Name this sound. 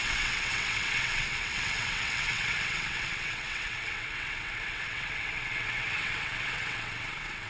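motorcycle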